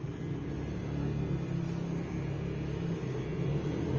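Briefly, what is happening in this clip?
Cordless electric beard trimmer buzzing steadily as its blade cuts along the sideburn and cheek of a full beard.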